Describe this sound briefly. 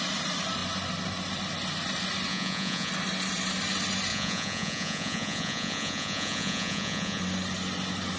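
Rice combine harvester's engine running steadily as it harvests, a steady low drone.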